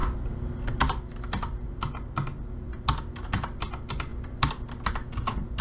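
Typing on a computer keyboard: irregular single keystrokes with short pauses, and a quicker run of keystrokes near the end.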